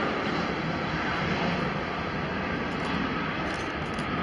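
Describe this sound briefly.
Boeing 757's twin jet engines at takeoff thrust during the takeoff roll: a steady, loud rushing roar with a whine that falls slightly in pitch as the aircraft passes.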